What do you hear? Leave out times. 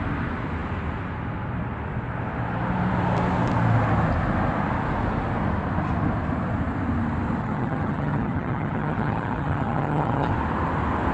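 Steady outdoor background rumble with no speech, swelling and fading a few times.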